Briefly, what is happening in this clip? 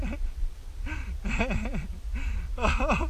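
A man laughing breathlessly in short bursts of three or four syllables, over a steady low rumble of wind on the microphone.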